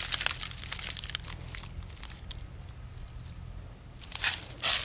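Footsteps crunching on a stony, red-clay dirt path: a run of gritty crunches in the first two seconds, a quieter stretch, then two more steps near the end.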